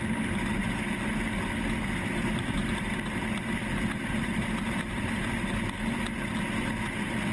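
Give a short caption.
ATV engine running at a steady speed while riding, with rushing noise on the vehicle-mounted camera.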